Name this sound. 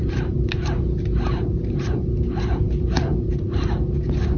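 vise screw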